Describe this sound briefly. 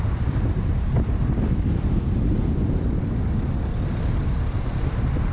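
A car driving through city traffic, picked up by a GoPro mounted on the car.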